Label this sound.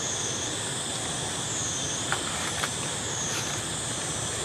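insects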